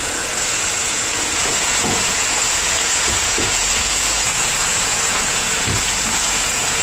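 Chopped greens, garlic and cheese sizzling faintly in a frying pan as they are stirred with a wooden spoon, with a few soft knocks of the spoon against the pan.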